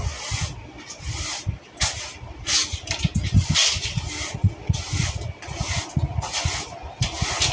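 Broom sweeping a tiled veranda floor: a run of short swishing strokes, one every half-second to second, the loudest a little before the middle, over a low, uneven rumble.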